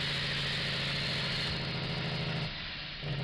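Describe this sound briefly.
Logging truck's diesel engine running steadily under way, heard from inside the cab.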